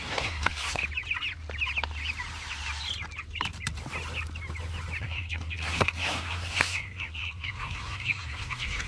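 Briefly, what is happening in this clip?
A flock of native chickens clucking and calling continuously, with a few short knocks now and then.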